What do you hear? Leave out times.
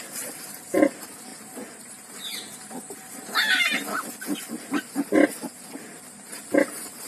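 A sow and her newborn piglets nursing.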